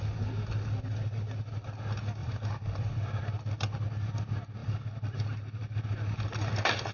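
Armored combat with rattan weapons: a few faint knocks, then one sharp crack of a blow landing about six and a half seconds in, over a steady low hum.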